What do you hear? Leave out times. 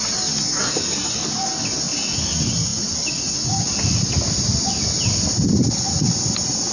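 Steady high-pitched chorus of insects, unbroken throughout.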